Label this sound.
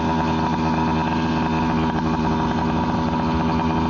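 two-stroke engine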